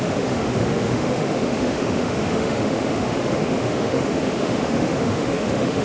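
River water rushing steadily over rapids.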